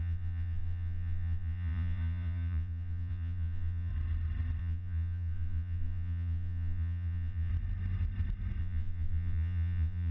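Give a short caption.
Motorcycle engine running.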